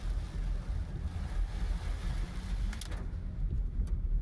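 Inside a car driving in heavy rain: a steady low rumble of the moving car with rain hissing on the windshield. About three seconds in, the rain hiss drops away as the car passes under a bridge, and a few sharp clicks stand out.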